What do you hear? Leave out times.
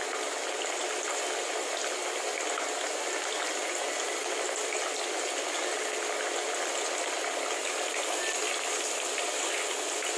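Thinly sliced potatoes deep-frying in hot oil in a stainless steel pot: a steady bubbling sizzle dotted with many small crackles and a few louder pops.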